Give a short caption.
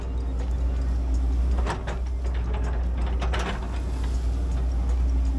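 Excavator's diesel engine running steadily, heard from inside the cab.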